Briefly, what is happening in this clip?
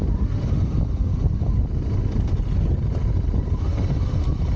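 Motorcycle on the move: heavy wind rumble on the camera's microphone over the engine's note.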